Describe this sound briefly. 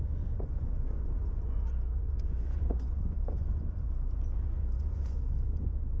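Sportfishing boat's engine running with a steady low rumble.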